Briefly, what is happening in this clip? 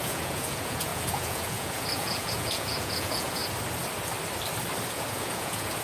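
Steady rain falling.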